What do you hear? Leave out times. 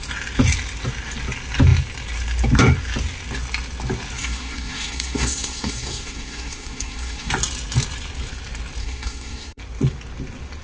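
Kimchi, pork and onion sizzling in a hot black clay pot as a wooden spatula stirs and scrapes them.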